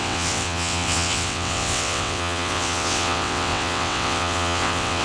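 Steady hiss of rain falling on wet ground.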